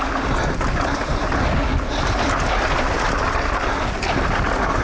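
Wind rushing over the microphone and tyres rolling on loose, dusty dirt as a downhill mountain bike descends at speed, with a few light rattles from the bike.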